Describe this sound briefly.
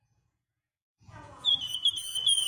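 Caged flamboyan songbird singing in three short bursts: each a quick run of four to six loud, repeated down-slurred whistles ending on a held note.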